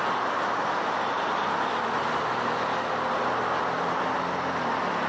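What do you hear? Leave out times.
Boeing 777 jet airliner passing low on landing approach: a steady, loud roar of its engines and rushing air.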